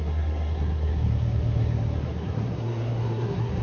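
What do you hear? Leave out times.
Narrowboat's diesel engine running steadily at cruising revs, a low, even drone.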